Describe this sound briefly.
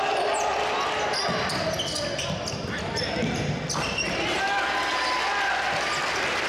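Basketball game sound in a gymnasium: a basketball dribbled on the hardwood court, with crowd and player voices throughout.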